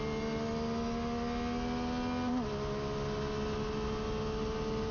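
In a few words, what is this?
UTV engine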